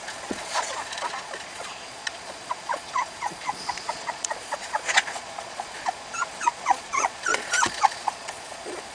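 Young beagle puppies whimpering and squeaking: many short, high-pitched whines, several a second, thickest through the middle, with a couple of sharp clicks among them.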